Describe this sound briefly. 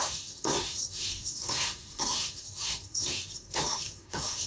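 A spoon stirs and scrapes coarsely ground fenugreek and mustard seeds, freshly soaked in hot oil, around a stainless steel bowl.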